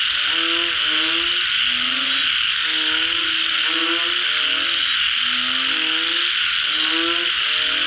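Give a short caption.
A chorus of many frogs calling after rain: short low croaks repeated rapidly and overlapping from several frogs, over a dense, steady high-pitched chorus.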